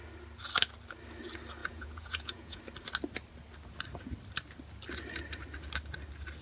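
Light metallic clicks and clinks, irregular and faint, as the bolt, washer and steel socket of an improvised bush puller are handled by hand, with a slightly sharper click about half a second in.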